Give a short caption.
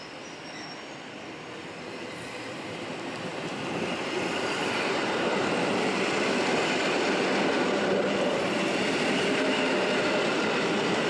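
An older EN57-family electric multiple unit approaching and passing close along the platform.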